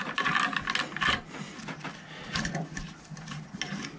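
Radius rod axle collar and nut being spun by hand onto a threaded radius rod: light metallic clicks and rattles, busiest in the first second and a half, then sparser.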